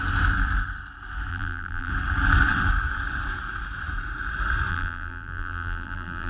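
Muffled, steady drone of a gyrocopter in flight, with an uneven low rumble of wind buffeting the microphone.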